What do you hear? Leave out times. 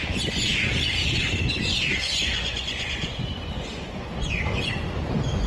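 Small birds chirping in a run of quick, falling calls over a low rumble of wind on the microphone.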